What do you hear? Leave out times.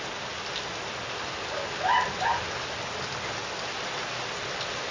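Steady rain falling, an even hiss.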